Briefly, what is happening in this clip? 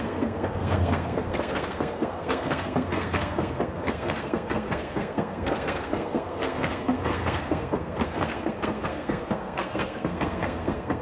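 Moving train's wheels clattering over the rail joints in a rapid, steady clickety-clack.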